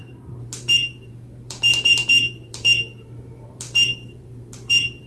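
Push-button keypad presses on a weigh scale controller board, each confirmed by a short, high beep from the board's buzzer with a soft click of the key. About seven beeps, irregularly spaced, with a quick run of three about two seconds in, as a setpoint value is keyed in.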